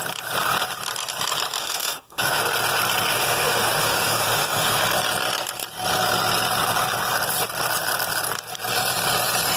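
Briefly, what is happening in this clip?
Scroll saw running fast, its blade cutting through half-inch padauk, a hard, dense wood, over a steady low motor hum. The sound drops out suddenly a few times for a moment.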